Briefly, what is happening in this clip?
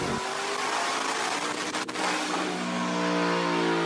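Twin-turbocharged 5.0 Coyote V8 of a Mustang GT at full throttle on a chassis dyno, its pitch rising steadily as it revs through the pull.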